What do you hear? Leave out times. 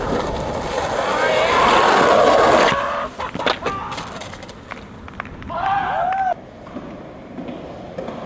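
Skateboard wheels rolling over concrete and stone paving, broken by sharp clacks of the board and landings.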